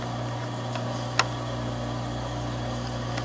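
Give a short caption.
A steady low mechanical hum in a room.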